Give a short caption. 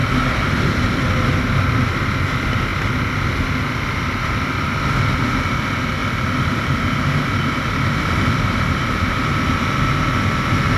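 Aprilia RSV 1000 R's 60° V-twin engine running under way, heard from onboard with wind rushing over the microphone.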